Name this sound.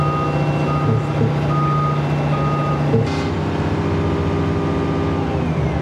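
construction machinery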